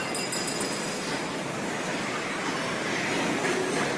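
Steady mechanical running noise of factory machinery around a large stator coil winding machine while copper coils are handled. A short run of faint high ticks and thin tones falls in the first second.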